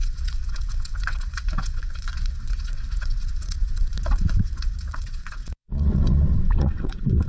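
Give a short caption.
Underwater sound picked up by a diver's camera.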